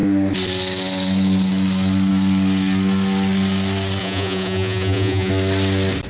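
An electric machine motor running at a steady pitch with a constant hum, a hissing rush joining about half a second in; it cuts off abruptly near the end.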